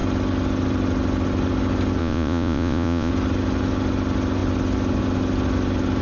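Enstrom helicopter in flight: a steady drone of engine and rotor, with an unchanging hum.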